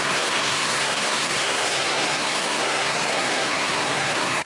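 Food frying in a wok, a steady sizzling hiss like rain, with kitchen voices under it; the sound changes abruptly just before the end.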